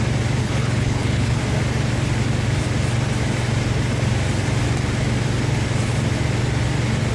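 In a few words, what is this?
machine hum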